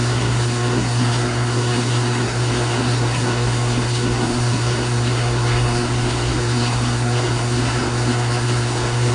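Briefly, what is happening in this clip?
Vintage General Electric Spacemaker portable top-load washing machine agitating a load of clothes in water at its slower, gentle wash speed: water sloshing over a steady low motor hum.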